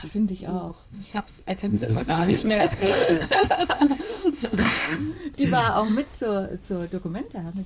Harrys Hamburger Hafenbasar
Aus der Serie "Immobilien & Verbrechen". Die geheimen Kellersysteme von St. Pauli und ihre Erfinderinnen.
Keywords: Gentrifizierung, St. Pauli, Chinatown, Hafenstraße, NoBNQ - Kein Bernhard Nocht Quartier
Hamburg, Germany, 31 October